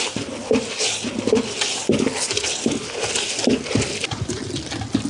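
Traditional hand-turned stone wet grinder: a stone pestle rolled round a stone mortar, grinding grated coconut with roasted spices into a paste. A wet, gritty scraping with a dull knock of stone on stone a little more than once a second.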